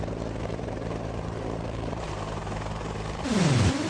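Steady drone of a helicopter's rotor and engine. Near the end a loud swoosh with a falling pitch rises over it.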